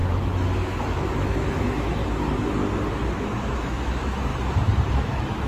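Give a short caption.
Steady low rumble of road traffic, with a diesel-hauled train moving slowly away.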